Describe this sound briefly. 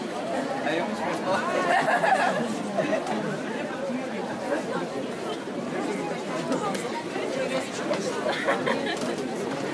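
Crowd chatter: many people talking at once.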